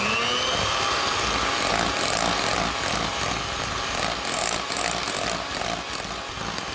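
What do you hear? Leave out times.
A silicone spatula scraping and pushing a crumbly creamed cookie mixture around a glass bowl in short, irregular strokes.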